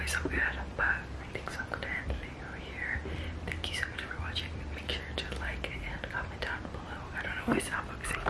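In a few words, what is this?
whispering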